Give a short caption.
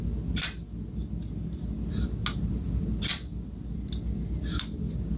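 A Remette Kingfisher flipper knife being flipped open and closed over and over.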